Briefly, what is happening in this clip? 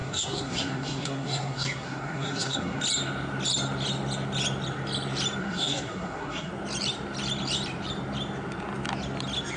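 Small birds chirping rapidly and irregularly over the steady low hum of ship engines from the bulk carrier and its tug.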